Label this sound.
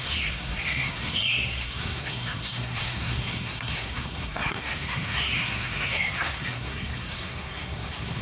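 puppy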